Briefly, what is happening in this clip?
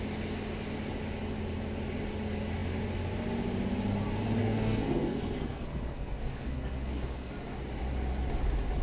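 Nissan Patrol engine running at low speed, heard from inside the cabin, with road rumble.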